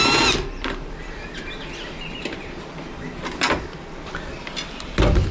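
Cordless drill-driver spinning briefly to back out a screw, its motor whine rising a little in pitch for under a second. Later a click and, about five seconds in, a loud thump.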